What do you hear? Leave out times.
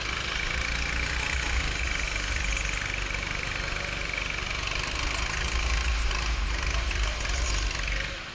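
Go-kart engine running under throttle with rumble and hiss from the onboard camera moving at speed.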